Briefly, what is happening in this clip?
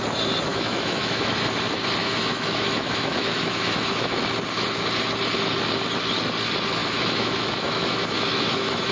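Farmtrac 6055 PowerMaxx tractor's diesel engine running steadily while the tractor drives along the road, heard from the driver's seat.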